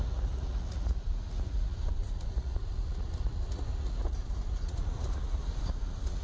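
Moving bus heard from inside the cabin: a steady low engine and road rumble, with a few short clicks or rattles scattered through it.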